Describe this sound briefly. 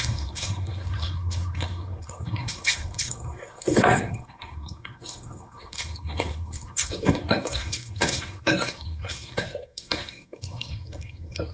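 Chopsticks clicking and scraping against a ceramic bowl of noodles, with chewing in between. Many small, irregular clicks.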